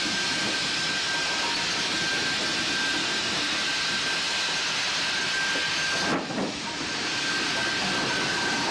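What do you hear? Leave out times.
Small steam tank locomotive shunting wagons, with a loud steady hiss of steam and an uneven low rumble of the engine and wagons.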